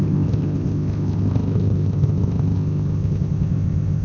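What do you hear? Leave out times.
Honda Rubicon ATV's single-cylinder engine running close up under steady throttle as it drives through deep mud and water, its pitch holding with only small rises and dips.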